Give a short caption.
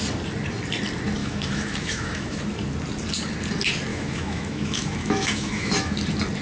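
Wet eating sounds: fingers mixing rice and curry on plates and mouths chewing, many small irregular smacks and clicks over a steady low hum.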